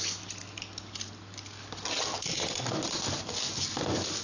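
Plastic wrap crinkling and cardboard rustling as a sealed trading card box is handled and opened, with a couple of sharp taps, the loudest near the end.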